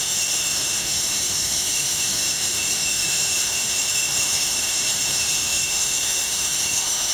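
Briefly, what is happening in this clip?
Vertical foam-cutting band saw running steadily, a constant high whirring hiss over its electric motor's hum, as sheets of foam are fed through the blade.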